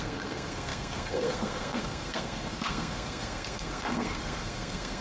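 Light plastic clicks and taps, about half a dozen spread out, the sharpest a little under three seconds in, from a plastic action figure being handled and its head pressed onto its neck joint.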